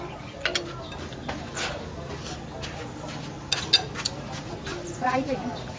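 Eating at a table: a spoon and fork clink against a ceramic bowl, with scattered sharp clicks. A couple of short pitched calls come in the last second.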